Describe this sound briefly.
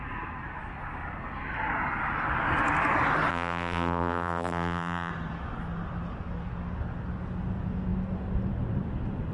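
A vehicle passing by.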